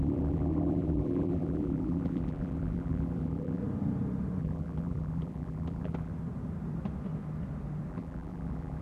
Fort Calgary Park ambience
city sounds heard in Fort Calgary Park
Alberta, Canada